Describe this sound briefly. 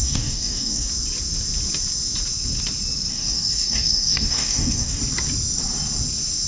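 A steady high-pitched insect chorus. Scattered sharp clicks and crackles of movement through dry brush sound over it.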